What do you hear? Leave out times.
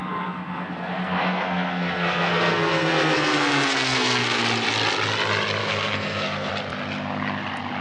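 A P-51D Mustang and a P-63F Kingcobra fly by together in formation, their V-12 piston engines and propellers droning as the pitch drops with each pass.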